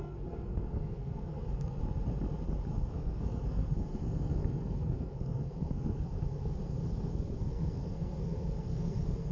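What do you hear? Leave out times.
Steady wind rushing over the microphone of a handlebar-mounted camera, with a road bike's tyres rumbling on a tarmac lane at speed.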